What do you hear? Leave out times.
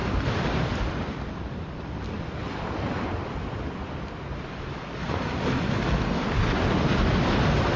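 Small waves breaking and washing up a sandy beach on a calm sea.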